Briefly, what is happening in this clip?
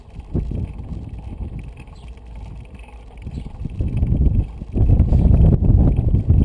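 Wind noise and low rumble on a bicycle-mounted camera's microphone while riding a bicycle.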